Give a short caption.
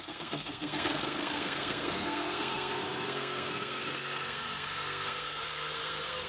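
Handheld electric power tool cutting an opening in a plywood bench-seat front panel.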